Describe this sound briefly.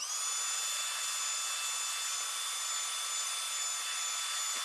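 Electric heat gun blowing hot air over a freshly stained wooden gunstock to dry the stain.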